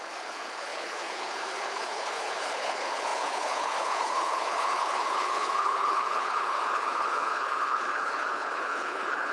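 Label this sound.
subway train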